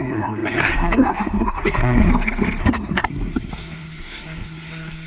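Water rushing and splashing against an action camera's waterproof housing as a towed kneeboard skims through a boat's wake, with many sharp crackles and knocks. After about three seconds it settles into a quieter, steady rush with a low hum.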